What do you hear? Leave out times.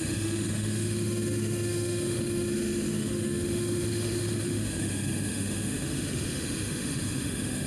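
TIG welding arc burning steadily on stainless steel pipe.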